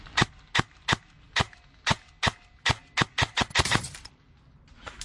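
Airsoft gun firing single shots in quick succession: about a dozen sharp cracks over three and a half seconds, coming faster toward the end, then two more after a short pause.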